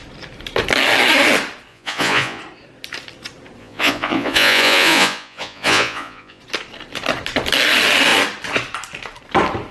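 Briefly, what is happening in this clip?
Packing tape pulled off a handheld tape gun and pressed across a cardboard box.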